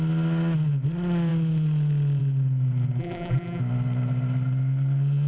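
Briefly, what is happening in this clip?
A 125cc supermoto pit bike's single-cylinder four-stroke engine, recorded onboard at speed. The pitch climbs as it accelerates and falls as it backs off for corners, with quick drops at the gear changes.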